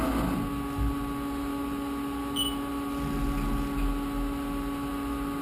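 Steady electrical hum of a Haas CNC vertical mill standing with its spindle stopped, with one short high blip about two and a half seconds in.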